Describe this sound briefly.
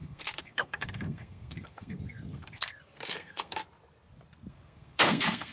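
Bolt action of a Remington 770 .30-06 rifle being worked by hand: a series of sharp metallic clicks and clacks as the bolt is lifted, drawn back and pushed home.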